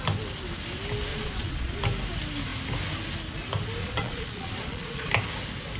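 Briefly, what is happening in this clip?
Strips of Korean fishcake (eomuk) stir-frying in a soy and syrup sauce, sizzling steadily while two wooden spatulas stir and toss them.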